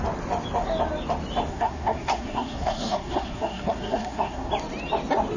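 Chickens clucking in an even run of short clucks, about four a second, with faint high chirps over them.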